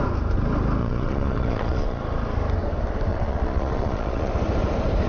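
Bajaj Pulsar RS200's single-cylinder engine running steadily under way, under a heavy rush of wind and road noise on the microphone.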